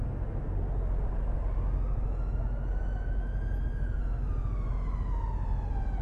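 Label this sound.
siren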